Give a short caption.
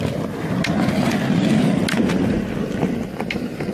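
Roller-ski wheels rolling on tarmac.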